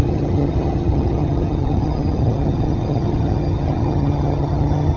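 Steady low vehicle rumble with a faint constant hum, as from a car on the move.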